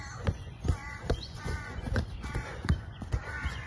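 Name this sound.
football touches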